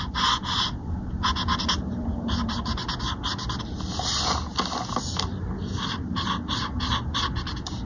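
Short, quick strokes of a pointed tool rubbing on a paper tile, several a second, as graphite shading is worked. A sharp click about four and a half seconds in.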